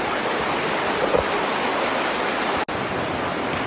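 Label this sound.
ambient noise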